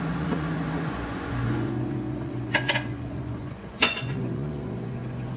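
A stirring spoon knocks against the metal inner pot of a rice cooker full of rice porridge. There is a quick double clink about three seconds in, then a sharper clink a second later that rings briefly, over soft held background tones.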